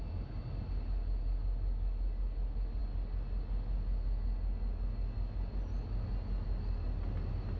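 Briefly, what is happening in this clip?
Diesel locomotives hauling a passenger train past, with a steady low engine rumble throughout.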